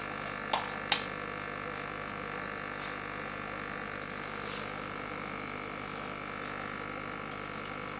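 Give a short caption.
Aquarium filter running with a steady hum and bubbling at the water surface.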